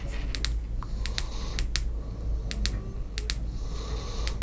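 Side push-button switch of a Shadowhawk LED flashlight clicking as it is pressed again and again: about a dozen light, sharp clicks, several coming in quick pairs.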